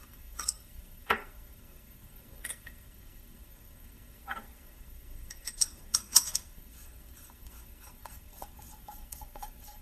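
Light metal clicks and scraping as the threaded steel sections of a Spike's Tactical Barking Spider 2 muzzle brake are screwed together by hand. A few sharp ticks come scattered through, with the loudest pair about five and a half seconds in.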